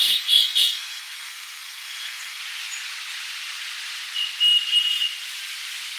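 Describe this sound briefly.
A cotton towel rubbed over wet hair and scalp: a steady hiss of rubbing with several louder, harsher bursts of scrubbing along the way.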